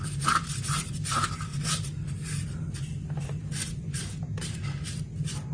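A silicone spatula scraping chocolate batter off the sides of a stainless-steel mixing bowl in repeated short strokes, over a steady low hum.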